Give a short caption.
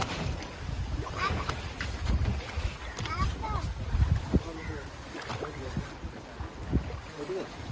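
Wind rumbling on the microphone, with scattered knocks as tilapia are handled from a wooden canoe into a plastic basket, and faint voices in the background.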